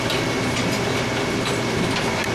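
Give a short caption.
Scattered light clicks and knocks at irregular intervals over a steady room hum with a faint high-pitched whine.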